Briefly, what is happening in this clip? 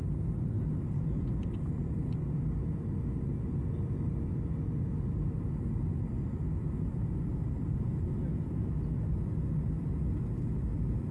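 Steady cabin noise of a Boeing 737-800 on approach, heard from a window seat beside its CFM56 turbofan engine: a deep, even rumble of engine and airflow with a faint steady hum and a thin high whine above it.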